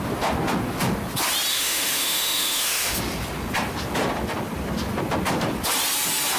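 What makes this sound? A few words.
electric screwdriver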